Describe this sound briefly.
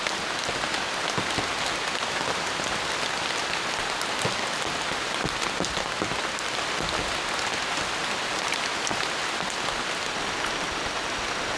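Steady rain falling.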